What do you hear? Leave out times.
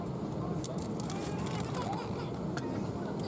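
Airliner cabin during boarding: a steady low hum and passenger murmur.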